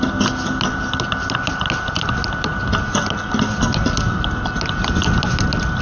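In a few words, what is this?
clicks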